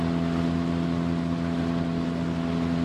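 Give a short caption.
Outboard motor of a small wooden fishing boat running steadily at cruising speed, heard from aboard.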